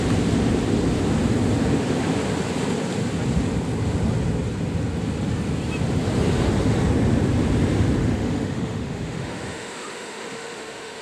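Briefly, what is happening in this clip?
Ocean surf breaking on a sandy beach and washing up the shore.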